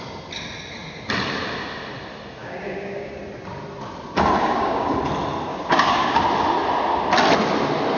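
Racquetball rally: sharp smacks of the ball off racquets and the court walls, ringing in the enclosed court. A couple of lighter hits come in the first half, then three loud ones about a second and a half apart in the second half.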